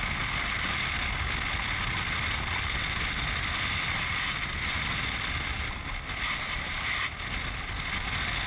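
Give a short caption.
Wind rushing over a frame-mounted action camera and a low rumble as a land yacht sails across a hard dry lake bed.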